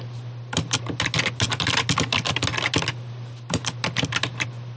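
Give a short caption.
Computer keyboard being typed, quick runs of key clicks in four bursts with short pauses between them.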